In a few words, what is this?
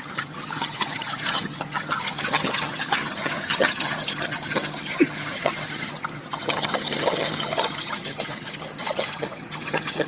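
water splashing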